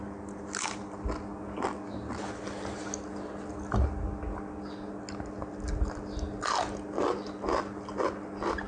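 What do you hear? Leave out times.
Close-up eating: irregular crisp crunches and chewing of grilled octopus and fresh raw vegetables.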